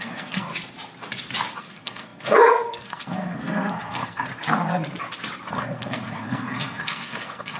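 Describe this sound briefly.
Two dogs play-fighting: growling on and off.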